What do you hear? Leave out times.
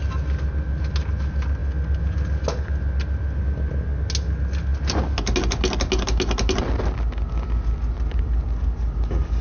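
Hand-operated fluid transfer pump on a fluid bottle, worked to fill a manual transmission: faint light clicks and rattles.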